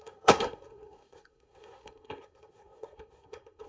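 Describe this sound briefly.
Scattered light clicks, taps and handling noise of hands and a screwdriver on the exercise bike's plastic side cover, with two sharper knocks.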